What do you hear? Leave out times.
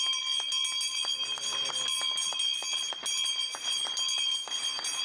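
Brass stock-exchange handbell shaken rapidly and continuously, its clapper striking many times over a steady high ringing, to mark a company's new stock market listing.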